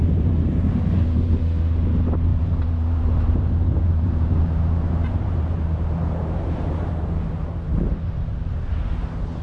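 Wind buffeting the microphone over a steady low engine hum, which weakens about seven and a half seconds in.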